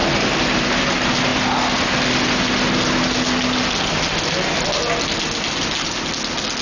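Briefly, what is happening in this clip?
Heavy rain falling on a wet street and pavement, a steady loud hiss.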